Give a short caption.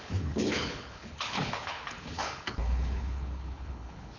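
Footsteps along a hallway with a scatter of short knocks and clicks.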